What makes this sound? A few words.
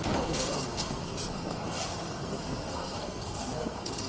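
handling noise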